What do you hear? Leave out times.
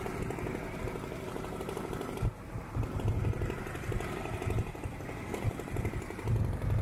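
1952 Harley-Davidson Panhead V-twin chopper running as it is ridden, the engine note rising and falling with the throttle and changing abruptly a few times between passages.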